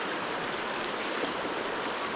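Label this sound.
river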